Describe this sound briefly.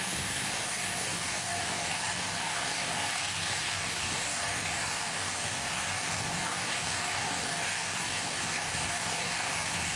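Dompeng (Dongfeng) single-cylinder diesel engine running steadily under load, driving a homemade table circular saw through large timber planks. The saw's cutting noise brightens the sound in two long stretches.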